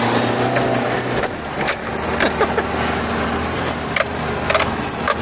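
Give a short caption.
Off-road 4x4 engine running.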